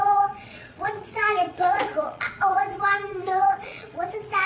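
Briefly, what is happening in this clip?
A young girl singing in a bright, wavering voice.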